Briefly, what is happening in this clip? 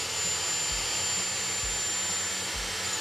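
Corded electric drill, run off a battery through an inverter, spinning at full speed with a steady whine.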